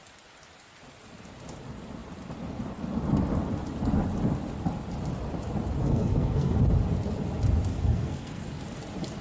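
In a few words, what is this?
thunderstorm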